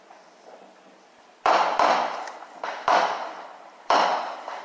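Aerial fireworks exploding overhead: two sharp bangs in quick succession about one and a half seconds in, then two more about a second apart, each echoing away.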